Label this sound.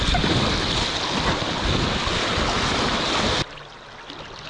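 river water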